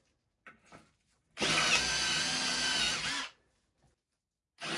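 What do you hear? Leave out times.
Ridgid Octane cordless impact driver spinning a hex-shank drill bit into steel square tube, not on its low-speed setting. It runs in a short burst.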